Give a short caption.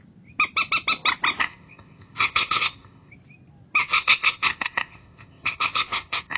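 Common moorhen calling.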